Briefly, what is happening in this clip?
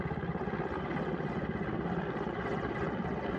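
Mil Mi-17 helicopter flying low on its approach to land, a loud, steady, fast chopping of the rotor over the turbine engines.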